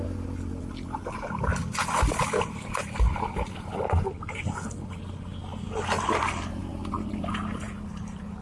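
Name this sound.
water splash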